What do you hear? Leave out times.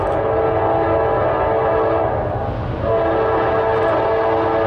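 Norfolk Southern freight locomotive's air horn blowing a string of long blasts and a short one as the train approaches the grade crossing, growing louder.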